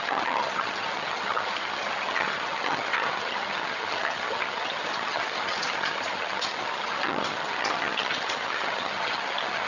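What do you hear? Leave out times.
Steady rain falling.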